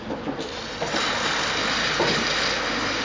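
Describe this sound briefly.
Aerosol intake cleaner sprayed through a red straw nozzle onto a small carburetor part.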